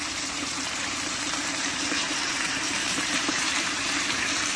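Broth boiling in a Topwit electric hot pot, with steaks sizzling on the griddle beside it: a steady bubbling and hissing.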